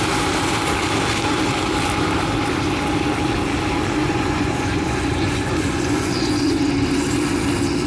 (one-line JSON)
{"title": "East Garfield Park - hot coals dropped into water", "date": "2010-05-30 20:07:00", "description": "summertime sound of hot coals from the barbecue being dropped into a bucket of cold water", "latitude": "41.89", "longitude": "-87.71", "altitude": "186", "timezone": "America/Chicago"}